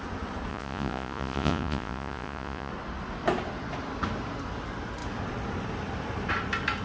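Metal baking tray pulled out of the oven and set down with a few knocks, then three quick clinks of metal tongs against a ceramic plate near the end, over a steady low hum.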